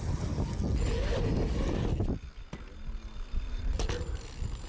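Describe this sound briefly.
Mountain bike rolling and carving on skatepark concrete, heard through a GoPro's microphone with heavy wind buffeting and tyre rumble, and sharp knocks from the bike over the concrete.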